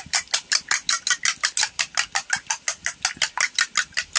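A metal spoon beating raw eggs in a small stainless steel bowl, clinking against the bowl's side in a fast, even rhythm of about eight or nine strokes a second.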